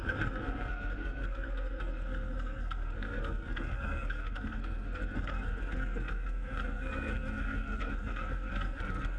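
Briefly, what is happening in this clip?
Holden Torana open-sedan race car's engine running hard and steady, heard from inside the cabin while racing on the dirt track.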